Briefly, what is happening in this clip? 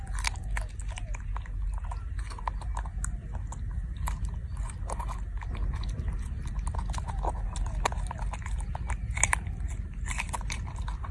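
A young macaque chewing and biting peeled juicy fruit, with irregular small wet clicks and smacks of its mouth over a steady low hum.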